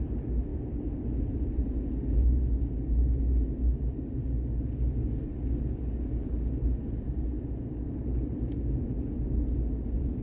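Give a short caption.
Steady low rumble of a car on the move.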